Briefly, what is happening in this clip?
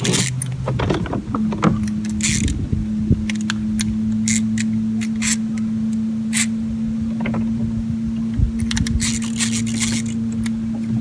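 Antique Cycloid Micromatic casting reel being cranked against a hooked crevalle jack, giving scattered scraping and clicking sounds.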